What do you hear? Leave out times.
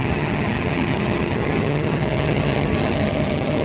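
Heavy diesel trucks passing close by on a highway, a steady mix of engine rumble and tyre noise that swells as each one goes past.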